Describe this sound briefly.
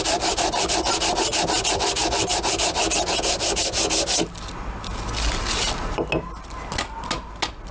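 Sandpaper rubbed by hand over the edges of a wooden corbel in fast back-and-forth strokes, rounding off the sharp cut corners to give the wood an aged look. The strokes run in long quick runs.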